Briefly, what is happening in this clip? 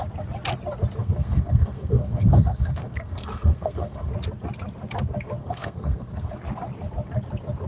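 Wind buffeting the microphone in uneven gusts over water sloshing against the hull of a small boat at sea.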